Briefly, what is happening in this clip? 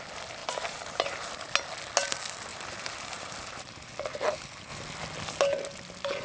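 Stew bubbling and sizzling in a Dutch oven hung over a campfire, with sharp crackles and pops from the burning wood.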